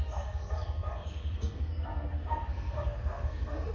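Scattered short animal calls, with a steady low hum underneath.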